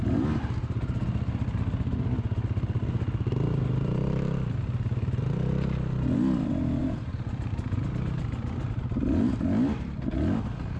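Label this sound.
dirt bike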